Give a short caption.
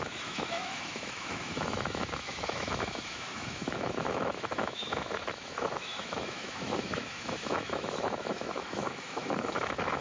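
City road traffic heard from a moving vehicle: motorcycle and car engines running and tyre noise.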